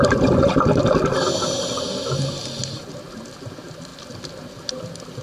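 Underwater bubbling and rushing of a scuba diver's exhaled bubbles, fading over the first two seconds or so. A brief high hiss follows, then a quieter background with scattered sharp clicks.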